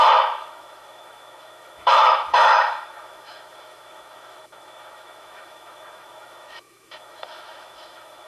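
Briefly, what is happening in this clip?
Steady static hiss from a video baby monitor's speaker, broken by four loud, sudden bursts of noise.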